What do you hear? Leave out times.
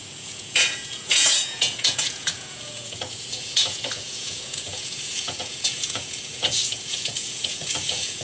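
Diced pork, potatoes and carrots sizzling in a stainless steel pot while a wooden spoon stirs and scrapes through them.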